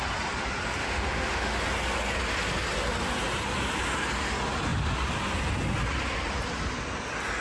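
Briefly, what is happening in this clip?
Wind buffeting the microphone over a steady wash of distant engine noise.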